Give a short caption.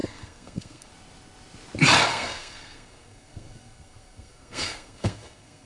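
A young man breathing out heavily in sighs.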